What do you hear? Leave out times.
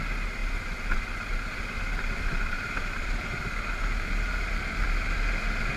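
BMW F650GS motorcycle riding on a gravel road: the engine runs steadily with a constant low rumble, mixed with wind noise on the microphone.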